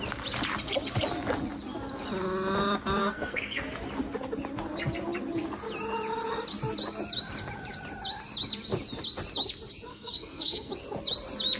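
Free-range chickens clucking. From about five and a half seconds in, a small songbird sings a quick run of repeated high up-and-down notes, two or three a second.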